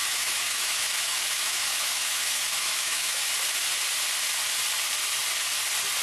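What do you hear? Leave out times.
Bitter melon, pork and tofu sizzling steadily in a frying pan.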